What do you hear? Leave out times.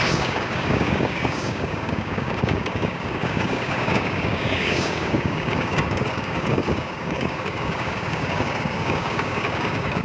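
Wind buffeting the microphone of a moving vehicle, with road and vehicle noise underneath: a steady rushing noise that swells and dips in gusts.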